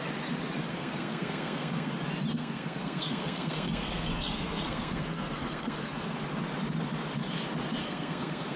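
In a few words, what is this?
birds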